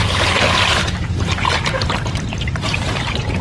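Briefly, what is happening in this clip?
Water splashing and dripping in a metal basin as cut bitter gourd pieces are rinsed by hand, in irregular sloshes and trickles.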